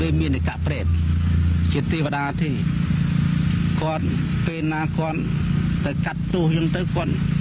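A man's voice speaking continuously, a monk giving a dharma talk in Khmer, with a steady low hum underneath.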